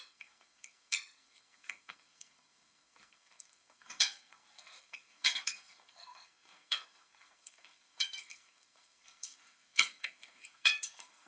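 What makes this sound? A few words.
clinking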